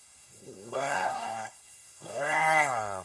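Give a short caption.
Deer bleating in distress while a Komodo dragon eats it alive.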